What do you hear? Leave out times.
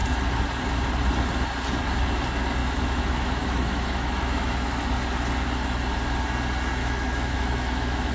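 Cummins ISC 300 six-cylinder diesel engine of a Peterbilt 335 truck idling steadily.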